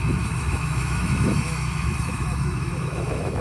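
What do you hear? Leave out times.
Tracked rice combine harvester running steadily while it cuts, a low engine drone.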